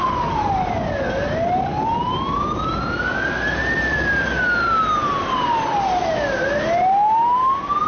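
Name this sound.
siren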